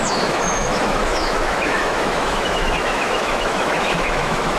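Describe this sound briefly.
Azusa River, a shallow mountain river, rushing steadily over stones.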